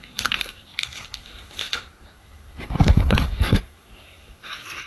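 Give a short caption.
Hands handling plastic model-kit parts and their packaging.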